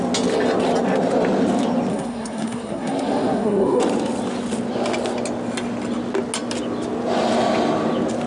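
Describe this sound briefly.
A small air blower feeding the foundry furnace, running with a steady hum and a rush of air that swells and fades.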